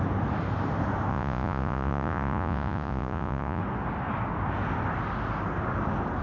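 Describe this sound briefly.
A Boeing 747-400's four jet engines at takeoff power on the runway, heard from a distance as a steady rumble with a low hum.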